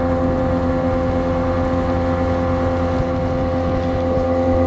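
Outboard motor running at a steady speed, driving an inflatable boat along, heard from aboard the boat: an even hum at a constant pitch, with no revving.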